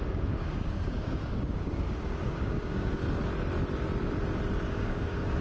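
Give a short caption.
A road vehicle's engine running on the move over a steady low road and wind rumble.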